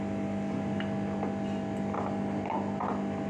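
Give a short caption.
Scattered light clicks and taps of hands and glass bowls as oil is poured onto flour in a glass bowl and rubbed in by hand.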